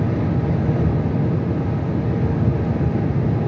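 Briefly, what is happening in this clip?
Steady road and engine noise from a vehicle cruising at motorway speed, an even rumble with a faint steady hum and no change throughout.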